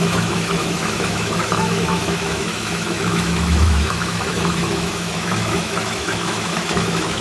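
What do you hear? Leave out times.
A steady low mechanical hum, engine-like, over a constant rushing noise.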